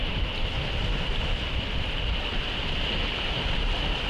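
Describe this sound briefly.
Small waves washing in and splashing against the boulders of a rock jetty, a steady surf hiss with wind rumbling on the microphone.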